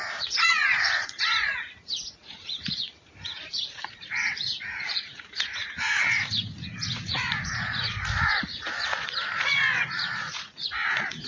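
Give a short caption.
A chorus of birds calling and chirping, many short calls overlapping without a break.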